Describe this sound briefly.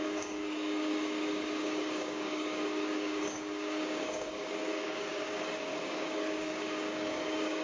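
Electric hand mixer running steadily, its beaters whipping egg whites in a glass bowl.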